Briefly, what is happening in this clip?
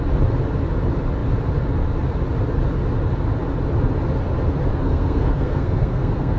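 A car driving at steady speed: continuous low road and engine rumble with tyre noise.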